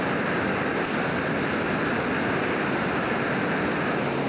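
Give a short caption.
Steady rushing noise of a burning office cubicle and the heptane spray burner feeding it, at an even level.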